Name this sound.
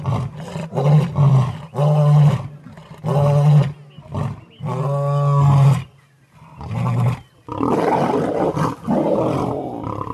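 lion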